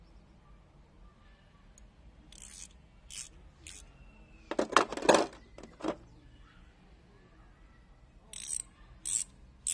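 Steel Festool wrenches clinking against each other and the tray as they are lifted out of and set back into the organizer's foam insert, with the loudest clatter about four and a half seconds in. Near the end come four short, evenly spaced clicks from the ratchet ring of a ratcheting combination wrench being turned in the hand.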